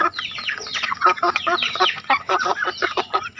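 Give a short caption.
Young Bangkok gamefowl (Thai fighting chickens, about three months old) pecking feed off paving stones: bursts of rapid clicks of beaks on stone, with short gaps between them, mixed with soft chicken calls.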